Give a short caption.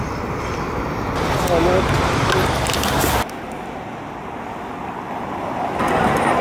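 City street sound outdoors: traffic and passers-by over a low rumble, with indistinct voices.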